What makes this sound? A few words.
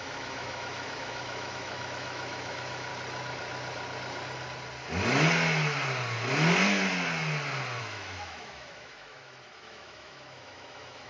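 car engine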